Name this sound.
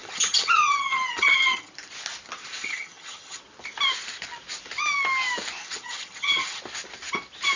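squeaky toy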